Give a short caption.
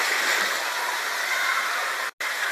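Water rushing through a 72 m enclosed tube waterslide as a rider slides down it: a steady loud hiss of flowing water with a few faint high squeaks.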